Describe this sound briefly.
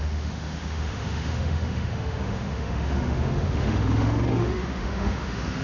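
Road traffic passing close by: vehicle engines going past on the street.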